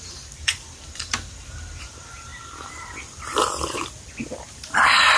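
Hot coffee being slurped from mugs: a few small clicks and a short sip, then one loud slurp about four and a half seconds in.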